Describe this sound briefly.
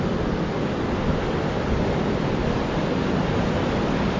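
Ocean surf breaking and washing up the sand, with wind on the microphone.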